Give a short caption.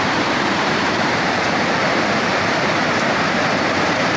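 Shallow river running over rocks and rapids: a steady rushing hiss of water.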